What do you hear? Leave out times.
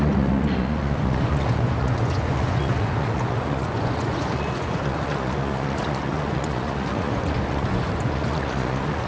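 Ship diesel engines droning steadily, a low pitched hum, from the tugs and the large ro-ro car carrier they are handling.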